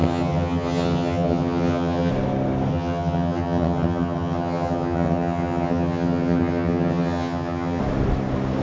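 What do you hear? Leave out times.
Boat outboard engine running steadily at cruising speed, with wind buffeting the microphone and water rushing and slapping at the hull in a rough sea.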